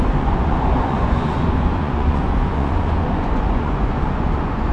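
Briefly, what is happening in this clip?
Steady outdoor background noise with a constant low rumble and no distinct events.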